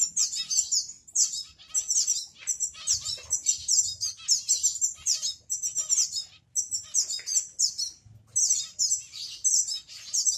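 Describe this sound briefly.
Small aviary finches, Gouldian finches among them, chirping: many high, quick notes overlapping without a break.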